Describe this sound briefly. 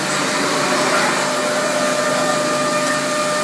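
MultiCam 5000 CNC router running during its automatic tool unload at shutdown.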